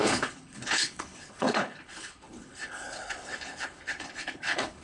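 Spark plug being unscrewed from a Chinese chainsaw with a plug wrench, metal and plastic rubbing and scraping: three sharp knocks in the first two seconds, then softer rubbing and light clicks.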